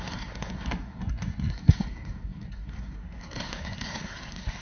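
A young beaver tugging and mouthing a plush toy on the floor: soft rustling and small clicks, with a few low thumps, the loudest about two seconds in.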